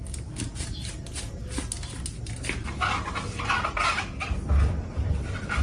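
Hands handling and rubbing wet apples in a plastic bowl in a stainless-steel sink: a run of small clicks and knocks, then from about two and a half seconds in short higher-pitched squeaky sounds and a few dull bumps.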